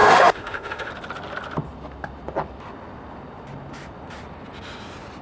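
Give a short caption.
Light taps and scrapes.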